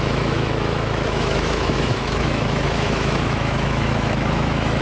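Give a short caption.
Troy-Bilt Storm 2410 two-stage snowblower with a PowerMore engine running steadily under load, its auger and impeller churning powdery snow and throwing it out the chute.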